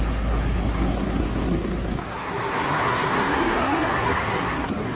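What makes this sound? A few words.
truck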